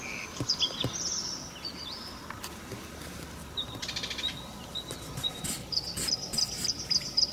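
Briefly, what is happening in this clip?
Dawn birdsong in the open countryside: scattered high chirps and whistles.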